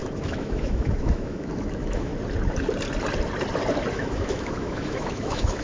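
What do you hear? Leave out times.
Wind buffeting the microphone over water washing against jetty rocks, with faint ticks from a spinning reel being cranked.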